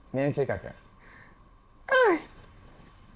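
A short spoken word, then about halfway through a loud, high cry from a voice that falls steeply in pitch within a fraction of a second.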